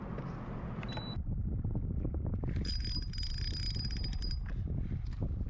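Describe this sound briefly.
Spinning reel being cranked, a fast metallic ticking whir with a high bell-like ring, in two spells.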